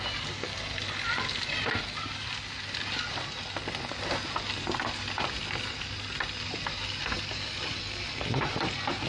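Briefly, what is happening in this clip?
Lamb shanks and their juices sizzling in a foil tray on a hot barbecue grill, a steady hiss with irregular sharp crackles and pops.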